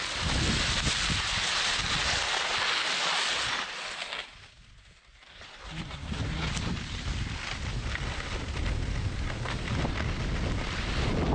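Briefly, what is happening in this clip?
Wind buffeting the microphone.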